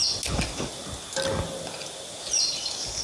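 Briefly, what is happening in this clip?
Birds chirping over a steady high-pitched tone, with scattered sharp clicks and knocks from handling a husked coconut.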